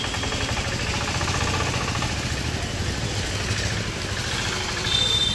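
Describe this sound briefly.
Motor vehicle engines, motorcycles among them, running close by in busy street traffic.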